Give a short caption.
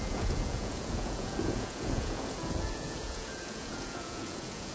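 Heavy rain falling as a steady hiss.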